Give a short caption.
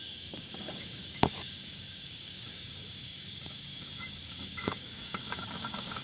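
A steady, high-pitched chorus of insects.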